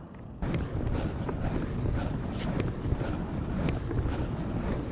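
Wind buffeting the microphone: a loud, steady low rumble with scattered small ticks and rustles, starting abruptly about half a second in.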